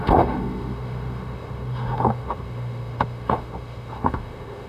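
A couple of knocks as the camera is handled and set down, then a faint steady low hum with scattered light clicks and taps.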